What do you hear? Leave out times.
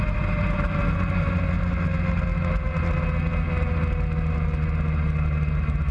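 Motorcycle engine heard onboard from the bike itself, running at low revs at slow road speed, its pitch drifting gently up and down with no hard revving.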